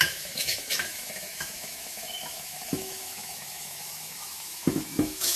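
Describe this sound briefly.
Water sounds around an unglazed clay pot being seasoned in a pan of water on the stove.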